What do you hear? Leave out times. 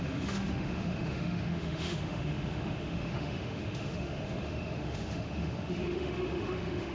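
Interior noise of a Kawasaki C151 metro train coming to a stop at a station platform.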